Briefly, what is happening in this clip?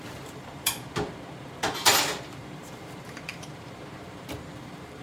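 Metal kitchen utensils, a ladle and strainer, clinking and scraping against a stainless-steel stockpot in several bursts of clatter.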